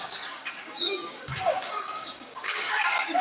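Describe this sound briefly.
Basketball being dribbled on a hardwood gym floor: a few separate bounces, with the reverberation of a large hall.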